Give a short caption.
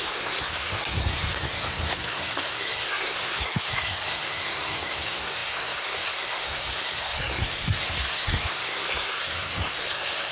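Shallow rocky creek running, a steady even rush and trickle of water, with scattered soft low thumps and a few faint clicks.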